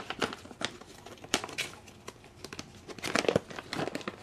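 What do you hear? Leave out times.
Clear plastic treat bag crinkling as a hand handles it, in a long run of short crackles with a couple of sharp clicks.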